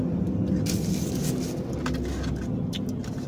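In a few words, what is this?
paper packaging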